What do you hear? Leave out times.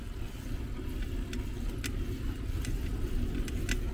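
Steady riding noise from a bicycle on a road: low wind and road rumble on a handheld gimbal camera's microphone, with scattered light rattles and clicks from the bike.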